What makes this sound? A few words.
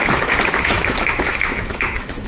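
applause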